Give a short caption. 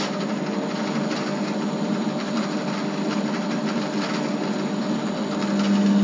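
BL250D bench lathe running during a thread-cutting pass, a steady motor hum with gear whine.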